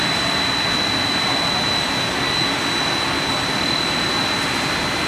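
A snack-pellet extrusion line running: a steady, unbroken machine drone with a thin, constant high whine through it.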